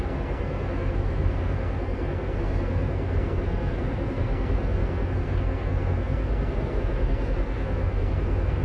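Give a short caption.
Ships' diesel engines running steadily in a deep, even drone with a low hum, as a tugboat works a frigate off its berth.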